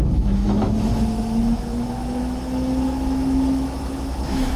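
Autocar/Heil Half/Pack garbage truck running at raised revs to drive its hydraulic packer during a packing cycle: a steady engine drone with a held tone that creeps up slightly in pitch, then dips near the end as the load changes.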